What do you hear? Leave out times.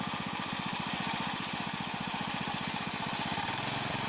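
Small engine of a walk-behind power tiller running steadily with a fast, even firing beat.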